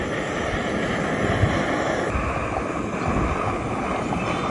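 Jetboil canister stove's gas burner running with a steady roaring hiss as the water heats to a boil. Its tone shifts slightly about two seconds in.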